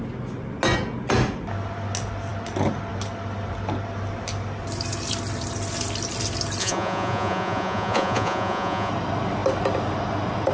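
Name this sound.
kitchen sink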